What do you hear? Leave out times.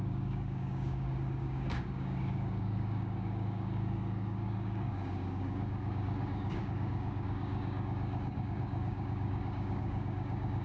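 Detroit Diesel 6V92 two-stroke V6 diesel of a 1988 Seagrave fire engine idling steadily.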